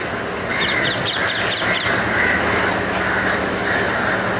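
Crows cawing repeatedly, with a quick run of about eight high chirps about a second in, over a steady low hum.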